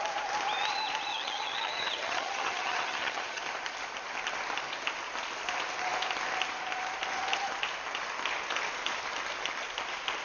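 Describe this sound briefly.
Audience applauding steadily.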